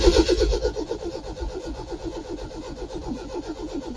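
Starter motor cranking the 1972 Lotus Europa Twin Cam's four-cylinder engine with choke fully out, in a fast, even rhythm of compression pulses that gradually grows quieter; the engine never fires. It is not getting fuel, which the owner thinks could be rust from the tank in the fuel line.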